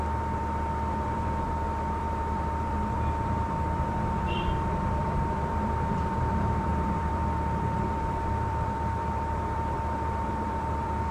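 Steady background hiss and low electrical hum with a constant thin high whine, and nothing else changing.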